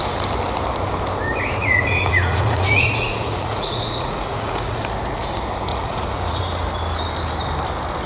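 Light rustling and clicking of leafy bittersweet nightshade vines being handled, as a hand reaches in and lifts a flowering stem, with one sharper click about three and a half seconds in.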